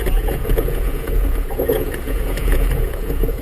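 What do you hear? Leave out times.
Steady wind rumble on a GoPro's microphone, with choppy water slapping against the hull of a small boat.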